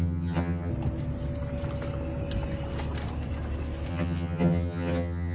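A boat's outboard drive being power-trimmed down into the water: the trim motor whines steadily for a couple of seconds over the low hum of the running engine. A few knocks follow in the second half as the leg settles into the water.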